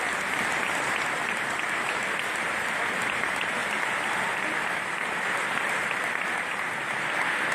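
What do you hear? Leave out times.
Large audience applauding, a dense, steady clapping that neither builds nor fades.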